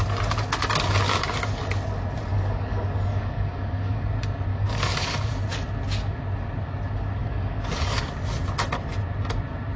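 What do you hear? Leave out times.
Foil pouches crinkling and rustling as they are handled, with several knocks of things set down on a counter.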